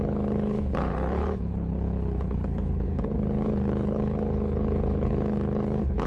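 Yamaha R7's parallel-twin engine running at a steady, low road speed under the rider, with a brief rush of noise and a shift in the engine note about a second in.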